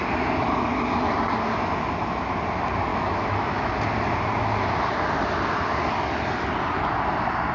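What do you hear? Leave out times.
Cadillac ATS-V's twin-turbo V6 accelerating past amid steady street traffic.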